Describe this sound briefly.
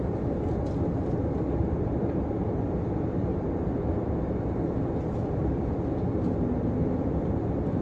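Inside the cabin of a KiHa 261 series diesel limited-express train pulling into a station platform: a steady low rumble of the engine and wheels on the rails.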